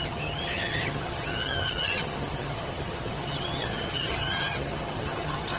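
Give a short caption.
Birds calling in the distance: short calls that rise and fall in pitch, in four or five separate bouts.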